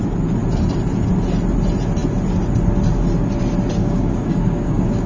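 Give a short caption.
Pen scratching on paper while writing words by hand, in short irregular strokes over a low steady background hum.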